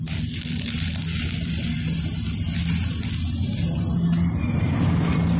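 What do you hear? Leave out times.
Deer and turkey meat skewers sizzling on a wire grill over wood embers, with scattered crackles.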